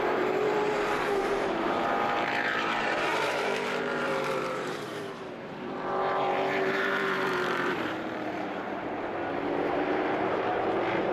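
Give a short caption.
Race-truck engines at racing speed on a short oval, the engine note swelling and bending in pitch as truck after truck goes past, with brief lulls between the bunches.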